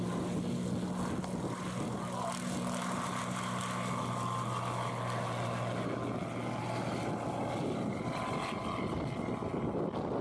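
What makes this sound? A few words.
light aircraft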